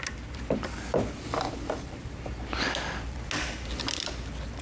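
Hand ratchet clicking in short, irregular bursts while backing out the 8 mm bolts that hold the head on a Kranzle pressure washer's brass plunger pump, with light metal taps among the clicks and a quick run of clicks near the end.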